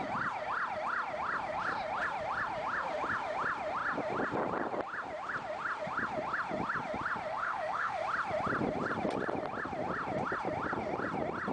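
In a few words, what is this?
siren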